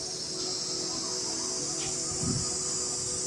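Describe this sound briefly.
A young macaque gives four short, high-pitched squeals in quick succession.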